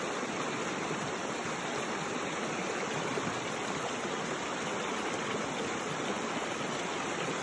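Small woodland creek rushing and splashing over a low rock ledge in a short cascade, a steady rush of water that cuts off suddenly near the end.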